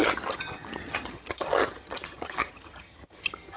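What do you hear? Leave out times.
Close-miked chewing and wet mouth sounds of a person eating boiled dumplings in spicy chili-oil broth: many small clicks.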